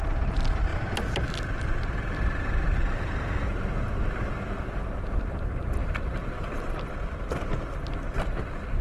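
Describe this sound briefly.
Motorcycle engine running steadily under way on a dirt road, with road and wind noise.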